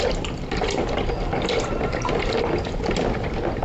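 Hand swishing and splashing plastic toy vehicles around in a tub of water, with many small irregular splashes.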